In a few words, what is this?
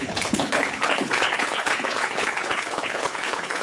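audience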